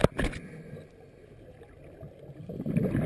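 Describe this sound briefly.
Scuba diver's regulator breathing underwater.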